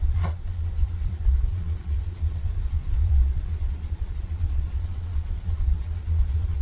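Shrimp in seasoned flour being shaken inside a lidded plastic tub: a soft, rhythmic shuffling and rattling, with one sharp click about half a second in.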